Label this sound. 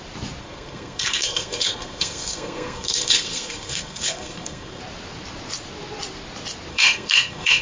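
garlic press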